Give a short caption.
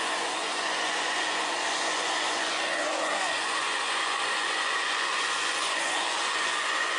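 Hair dryer switching on and running loud and steady, a rush of air with a steady motor hum, blowing wet acrylic pour paint out across a canvas.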